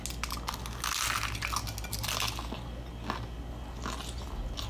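Crisp fried-tortilla tostada topped with shredded beef being bitten and chewed, a run of loud crunches loudest from about a second in, then thinning to softer chewing near the end.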